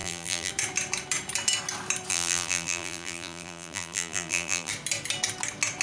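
A metal fork beating a raw egg in a glass plate: quick, rhythmic clicks of metal against glass, about four to five a second.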